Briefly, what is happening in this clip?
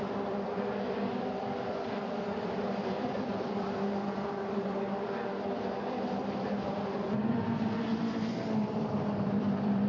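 Caterham Seven R300 Superlight race cars at speed, several engines running hard at once with steady high revs.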